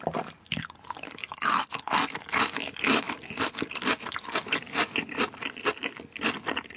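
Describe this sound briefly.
Close-miked chewing of a large mouthful of raw salmon sushi.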